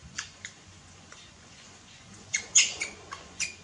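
Baby monkey squeaking while it sucks at a milk bottle: short high squeaks, two early and then a quick run of them in the second half, the loudest about three seconds in.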